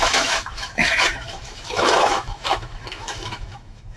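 Packing bags rustling in several short bursts as a china saucer is unwrapped by hand, dying away near the end.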